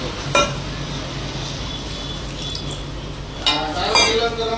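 A hand mixing wet gram-flour batter in a glass bowl, with a few sharp clicks: one about half a second in and two near the end.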